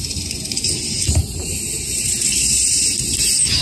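Carbonated soda hissing out steadily as the plastic screw cap of a Pepsi bottle is slowly twisted loose, with a few small clicks from the cap; the hiss cuts off near the end.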